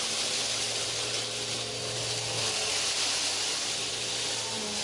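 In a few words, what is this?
vacuum cleaner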